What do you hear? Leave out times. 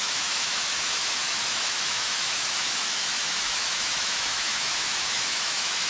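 Tall waterfall dropping into a sinkhole: a loud, steady rush of falling water.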